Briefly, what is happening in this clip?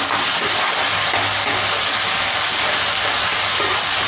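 Chopped capsicum, tomato, green beans and peas sizzling in hot oil in a non-stick kadai while being stirred with a wooden spatula: a steady frying hiss with small scattered scrapes and knocks of the spatula.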